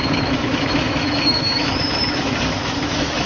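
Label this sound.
truck engine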